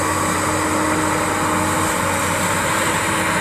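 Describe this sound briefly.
JCB tracked excavator's diesel engine running steadily under working load as it digs, a constant low drone.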